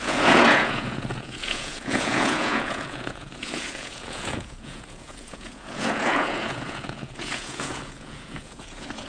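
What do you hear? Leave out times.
Foam-soaked bath sponges squeezed by hand.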